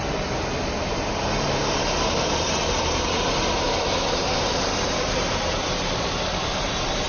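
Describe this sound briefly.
Intercity coach bus's diesel engine pulling away and driving off.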